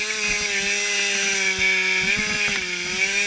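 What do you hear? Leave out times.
Chainsaw running hard in a cut into a tree trunk, its pitch dropping again and again as it bogs down under load and picking back up between pushes.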